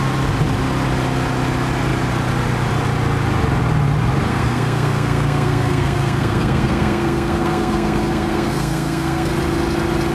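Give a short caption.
Car engine heard from inside the cabin, its pitch rising and falling as the car accelerates and slows through the corners.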